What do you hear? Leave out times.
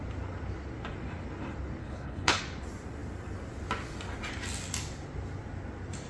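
Small hard kit parts being handled.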